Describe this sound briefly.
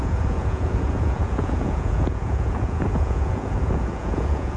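Loud, steady low rumble of outdoor noise, with a few faint clicks.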